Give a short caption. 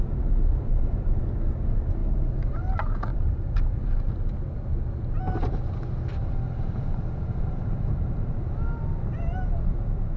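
Inside a pickup truck's cab while it drives slowly, towing a travel trailer: steady low rumble of engine and road.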